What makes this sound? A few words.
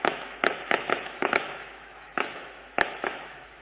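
firecracker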